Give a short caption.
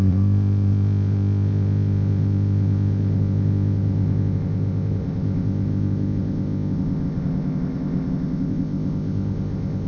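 Cabin noise of a de Havilland Canada DHC-6 Twin Otter's twin turboprops at climb power just after takeoff: a loud, steady low drone from the propellers and engines.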